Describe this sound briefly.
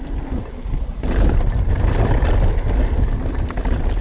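Mountain bike descending a rough dirt and rock downhill trail, heard from a camera on the rider: heavy wind buffeting on the microphone with tyres rolling over loose dirt and stones and the bike rattling and knocking over bumps.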